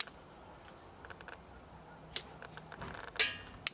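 A handful of sharp, irregular clicks from a long-reach grill lighter's igniter as paper under a charcoal chimney starter is lit, with a short scuffing noise about three and a half seconds in.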